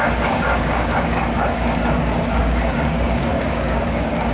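O gauge model freight train running along the layout's track: a steady rolling rumble of the wheels with light clicking, more of it in the first couple of seconds.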